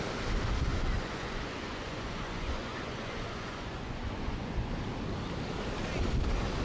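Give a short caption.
Ocean surf washing steadily onto the beach, with wind gusting against the microphone in uneven low rumbles.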